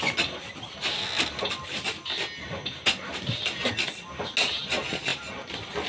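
Steel shovel scraping and scooping into a pile of sand and cement mix on hard ground, a series of gritty scrapes and knocks with two sharper ones near the middle and about four seconds in.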